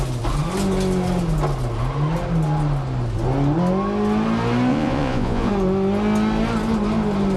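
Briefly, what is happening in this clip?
Suzuki G13B 1.3-litre four-cylinder race engine with individual throttle bodies, heard from inside the car's cabin under hard driving. Its revs repeatedly drop sharply and climb again as the car brakes, shifts and accelerates through a series of bends.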